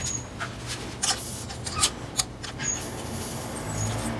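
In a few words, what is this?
hand tool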